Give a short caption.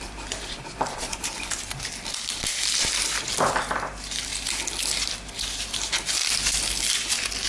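A garlic bulb being pulled apart by hand and its cloves peeled, the papery skins crinkling and tearing in irregular rustles, with a couple of sharp knocks against the wooden cutting board.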